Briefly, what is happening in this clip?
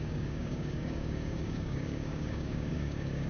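ATV engine running under way on a rough dirt trail, its pitch rising and falling with the throttle.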